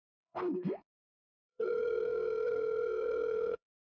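A short burst with sliding pitch about half a second in, then a steady telephone line tone, like a dial tone, held for about two seconds before it cuts off.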